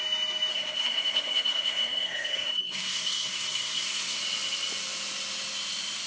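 Automated forklift safety crossing system changing state. Its warning alarm sounds a steady high tone, then cuts off sharply about two and a half seconds in. The electric drives swinging the gates and lowering the cross arms then run with an even high hiss for about four seconds, dropping quieter near the end.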